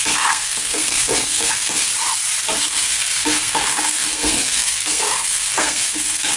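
Sliced mushrooms and onions sizzling in hot oil in a small non-stick wok on high heat, while a wooden spatula scrapes and tosses them in irregular strokes about every half second.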